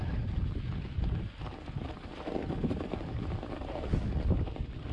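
Wind buffeting an action camera's microphone, a steady low rumbling gust noise that rises and falls.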